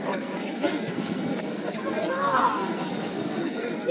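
Indistinct voices of players and people at the pitch-side talking and calling over one another, with one higher, bending call about two and a half seconds in.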